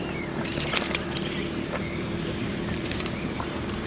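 Metal tag and ring on a puppy's collar jingling in two brief bursts as it moves its head, about a second in and again near the end, over a steady low hum.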